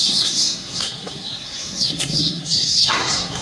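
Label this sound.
bird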